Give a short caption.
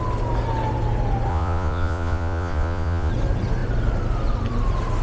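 Emergency vehicle siren on a slow wail.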